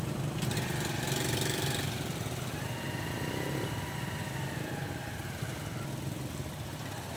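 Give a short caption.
Motorcycle engines of tricycles idling and running in slow street traffic, a steady low hum throughout.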